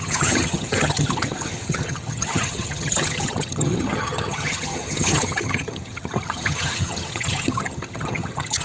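An inflatable rowing boat being rowed: oars dipping and pulling through the water with light splashing, and occasional small knocks.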